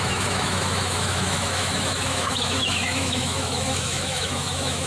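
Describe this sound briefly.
Honeybees humming over the open frames of a nuc box, a steady buzz, with a few light knocks.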